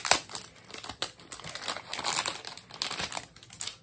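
Plastic wrapping around a deck of game cards crinkling irregularly as it is handled and pulled open.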